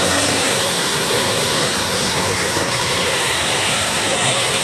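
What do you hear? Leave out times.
Kubota DC-105X rice combine harvester running under load as it cuts and threshes rice: a steady, dense machine noise from its diesel engine, threshing drum and crawler tracks.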